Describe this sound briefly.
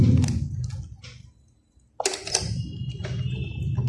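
A hand squelches and squeezes a runny tamarind and ground-coconut gravy mixture in a steel bowl.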